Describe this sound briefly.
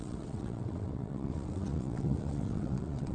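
A moving car's engine and tyre noise heard from inside the cabin.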